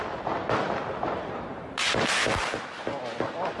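Gunfire in a street shootout: a single shot, another a moment later, then a rapid burst of several shots about two seconds in, each echoing.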